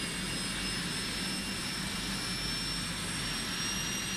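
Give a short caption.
Jet airliner engines spooling up to takeoff power.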